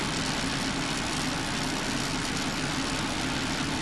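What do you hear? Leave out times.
HEC Winpower 550 W PC power supply running with a steady hiss over the hum of its cooling fan. The hiss, like crackling electricity, is a newly developed noise whose cause the owner doesn't know.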